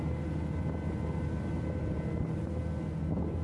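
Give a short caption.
Steady drone of a small Ro-Ro vessel's twin 540 hp Yuchai diesel engines running under way, with water rushing along the hull and wind on the microphone.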